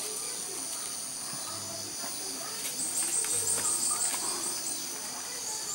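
Steady, high-pitched chorus of insects, with a quick run of rapid chirps about two and a half seconds in.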